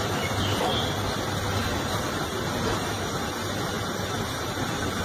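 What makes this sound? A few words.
spoon stirring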